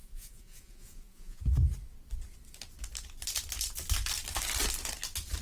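Cardboard baseball trading cards being slid and flicked through the hands one at a time: light clicks and a papery swishing that grows strongest from about three to four and a half seconds in. A dull knock about one and a half seconds in.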